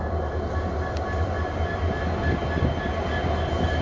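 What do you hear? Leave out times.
Passenger train running, heard from on board: a steady rumble of wheels and coach on the rails.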